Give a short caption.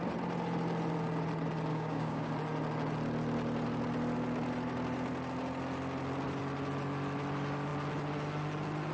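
Yamaha sport motorcycle's engine running on a track lap, its pitch climbing under acceleration and falling as it slows.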